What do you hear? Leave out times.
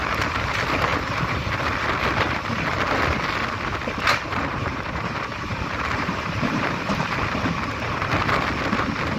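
Passenger train running along the track, heard from an open coach doorway: a steady rushing noise of wheels on the rails and air streaming past.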